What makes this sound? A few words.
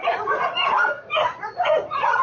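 dog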